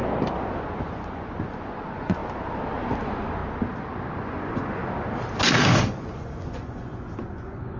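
A door shutting once, firmly, about five and a half seconds in, over a low steady room tone with a few light knocks and clicks before it.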